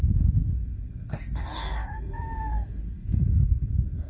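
Small dog, a Yorkshire terrier, giving a short high-pitched whine around the middle, over a low rumbling noise close to the microphone.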